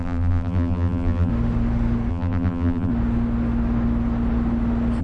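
A steady low rumble with one constant humming tone through it: the background hum of the room or the recording, with no one speaking.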